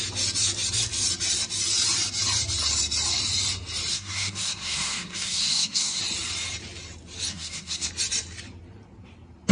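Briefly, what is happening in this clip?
Cloth scrubbed back and forth along a grimy window frame and track: a steady rasping rub in quick strokes, with a couple of short pauses.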